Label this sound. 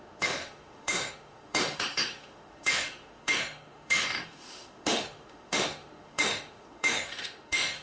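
hammer on anvil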